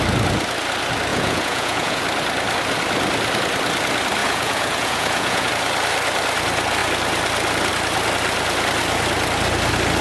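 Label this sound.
gushing water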